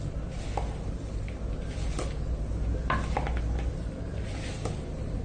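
Chopped cabbage and onion being rubbed and squeezed by hand with oil and spices in a plastic bowl, with scattered light clicks and knocks, the sharpest about three seconds in.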